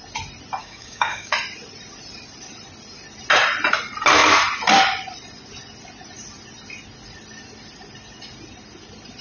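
A spatula clicking and knocking against a nonstick frying pan as a block of butter is pushed off it onto the shrimp: a few light clicks, then three sharp knocks close together in the middle. A faint, steady high hiss runs underneath.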